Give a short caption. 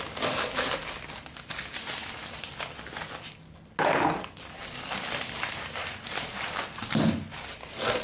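Plastic shrink-wrap crinkling and tearing as it is stripped off a stack of Magic: The Gathering booster packs, with the packs handled and set down in several sharp knocks.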